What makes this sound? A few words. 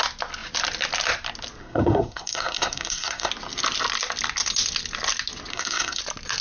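plastic packaging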